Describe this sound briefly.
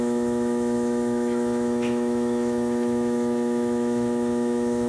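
Electric potter's wheel running at a steady speed, its motor giving a constant hum, with faint scraping of a metal trimming tool cutting the clay as it turns.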